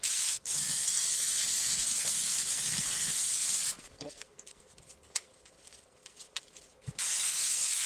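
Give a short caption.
Tap water running hard into a utility sink as freshly tie-dyed cloth is rinsed out, in several long stretches that start and stop abruptly, with quieter handling sounds in between.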